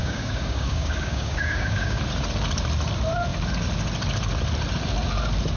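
Domestic geese giving a few faint, short calls while feeding at a trough, over a steady low rumble.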